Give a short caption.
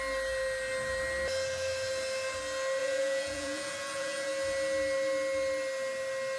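Trim-router spindle of a CNC router running at a steady high whine while its bit mills a pocket into a wooden block.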